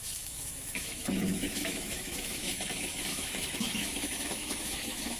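Footsteps on a wet, muddy dirt path, with a few irregular soft knocks; the loudest is a thud about one and a half seconds in, and a sharp click comes near four seconds.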